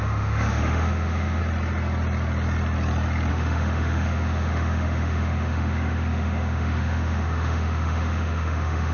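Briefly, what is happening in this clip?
Swaraj farm tractor's diesel engine running steadily under load while pulling a disc harrow through tilled soil.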